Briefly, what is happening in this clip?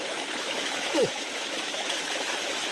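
Muddy water gushing steadily down a small earthen channel and over a mesh fishing net.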